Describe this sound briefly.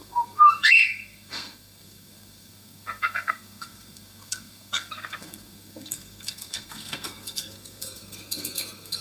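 Cockatiel calling.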